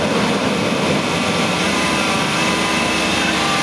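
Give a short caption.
Engine of a Feucht OB Future II fallen-fruit harvester running steadily under load as its raised hopper is emptied, a constant machine drone with several steady tones.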